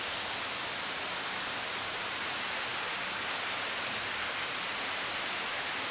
At the water driven wood saw house, which is now turned into a museum. The sound of an outdoor water wheel.
soundmap d - social ambiences, water sounds and topographic feld recordings